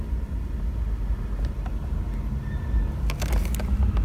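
A low steady rumble, with a few short crackles of plastic packaging being handled near the end.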